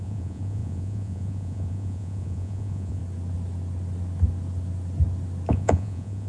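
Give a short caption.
Steady low electrical hum on the call audio.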